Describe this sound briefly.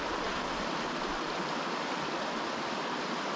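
Mountain river flowing: a steady, even rush of water.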